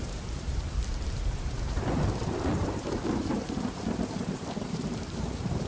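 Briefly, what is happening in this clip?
Thunderstorm: steady rain with rolling thunder, deep rumbles swelling and fading several times.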